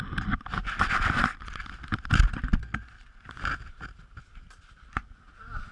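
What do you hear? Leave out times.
Tent fabric flapping and rustling in strong wind, with low gusting thumps on the microphone and sharp clicks and scrapes from gear being handled close by.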